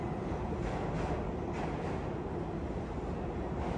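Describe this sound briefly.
New York City subway train standing at the platform with a steady electrical hum.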